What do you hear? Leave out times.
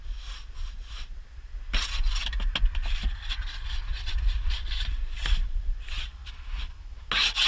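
Snow brush sweeping snow off a car's windows and windshield, heard from inside the car.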